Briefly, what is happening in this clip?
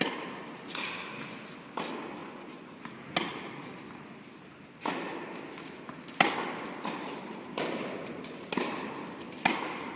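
Tennis balls struck by rackets and bouncing on a hard court during a baseline rally.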